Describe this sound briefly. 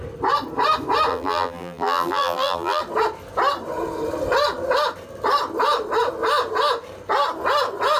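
Akbaş dogs barking.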